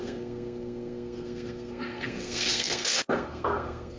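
Hand tools handled against a drywall: a scraping rub that builds for about a second, starting a little after two seconds in, then a short knock.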